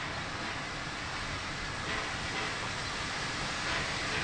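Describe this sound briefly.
Steam locomotive drawing a passenger train slowly toward the platform, tender first. Steam hisses steadily.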